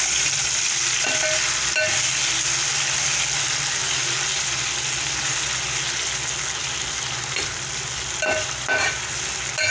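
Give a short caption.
Brinjal (eggplant) pieces sizzling as they fry in an aluminium pot while a metal spoon stirs them, with scrapes and clinks of the spoon against the pot.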